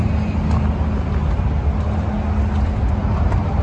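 An engine idling steadily, a low, even hum.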